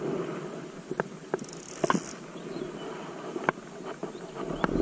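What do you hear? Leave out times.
Water splashing and lapping around a small outrigger boat as a man swims beside it, with scattered light clicks and knocks.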